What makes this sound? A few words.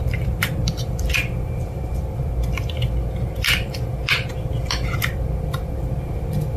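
slime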